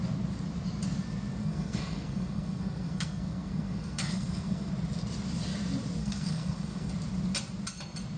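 Metal spatula-scrapers clicking and scraping on a steel griddle as an omelet is folded, a few scattered strikes and then a quick cluster near the end, over a steady low hum.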